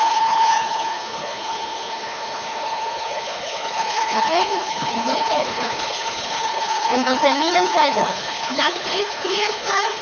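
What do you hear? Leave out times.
Handheld hair dryer running steadily, an airy rush with a constant whine.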